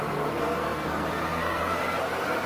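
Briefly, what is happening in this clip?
IVECO 580 bus's engine and ZF gearbox heard from on board while accelerating.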